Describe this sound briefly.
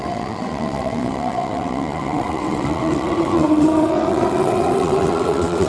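Odakyu 8000-series electric train pulling away from a station, its Mitsubishi IGBT-VVVF inverter and traction motors whining in several tones that climb steadily in pitch as it accelerates, over the rumble of the wheels. It grows louder as the train gathers speed.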